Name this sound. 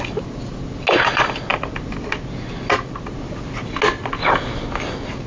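stringing machine parts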